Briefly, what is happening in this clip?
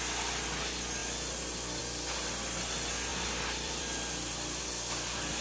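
Carpet-cleaning extraction wand drawn over carpet: a steady suction hiss over the hum of the extractor machine.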